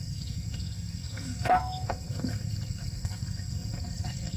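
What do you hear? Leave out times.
Steady high-pitched chirring of insects over a low steady rumble.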